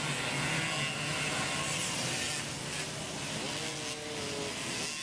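Mobylette mopeds' small two-stroke engines buzzing loudly at high revs, the sound easing slightly about halfway through.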